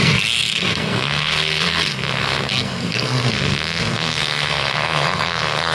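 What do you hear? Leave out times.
Several dirt bike engines revving up and down as riders work up a hillside track one after another, the engine notes rising and falling with throttle and gear changes.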